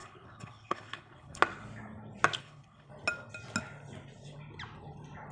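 A metal spoon clinking and scraping against a plate and bowl while eating, with several sharp clinks spread over a few seconds, some ringing briefly.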